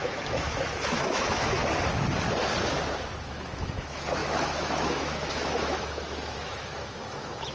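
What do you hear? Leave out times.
Beach ambience of waves washing ashore, with wind on the microphone, rising and falling in level.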